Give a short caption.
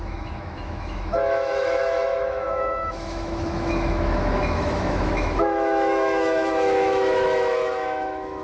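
Norfolk Southern diesel freight train sounding its multi-note horn in several blasts.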